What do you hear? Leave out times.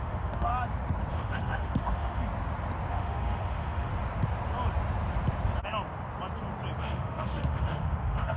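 Indistinct voices with occasional short thuds of a soccer ball being struck during dribbling on artificial turf, over a low rumble that comes and goes.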